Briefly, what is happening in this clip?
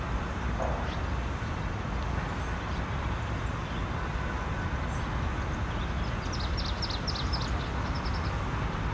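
Steady low background rumble.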